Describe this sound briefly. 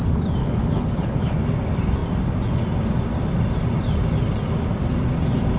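FPV quadcopter's motors whining, the pitch wavering up and down.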